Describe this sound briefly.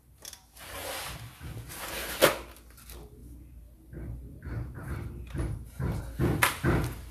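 Socket ratchet tightening the oil filter housing cap on a Renault-built 2.0 dCi van engine.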